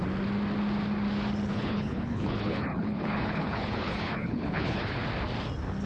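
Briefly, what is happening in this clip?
Jet ski engine revving up and down again and again as it is throttled through turns, over a steady rush of water spray and wind on the microphone.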